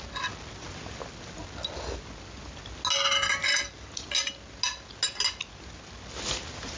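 Metal spoon and fork clinking and rattling against a white bowl of noodle soup as they are set down in it: a quick cluster of ringing clinks starting about a third of the way in, then several single clinks over the next two seconds. Fainter rustling follows near the end.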